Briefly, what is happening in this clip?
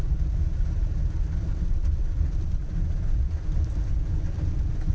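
Steady low rumble of a car driving in rain, heard from inside the cabin.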